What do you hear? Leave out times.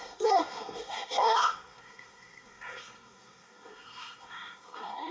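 Six-month-old baby girl laughing and babbling in short high-pitched bursts.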